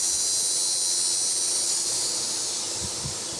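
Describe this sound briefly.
Steady high-pitched buzzing of an insect chorus.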